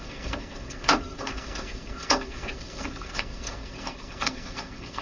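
Screwdriver turning the screw of a hose clamp on a truck's upper radiator hose to loosen it: a string of irregular metal clicks and scrapes, the sharpest about a second in and again about two and a half seconds in.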